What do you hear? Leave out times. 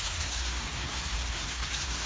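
Steady rain falling on pavement, with many small drip ticks over a low rumble.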